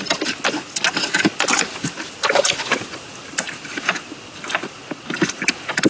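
Irregular series of small sharp clicks and scrapes as a screwdriver and fingers pry the cylindrical backup battery out of its plastic holder on a Macintosh Classic II logic board.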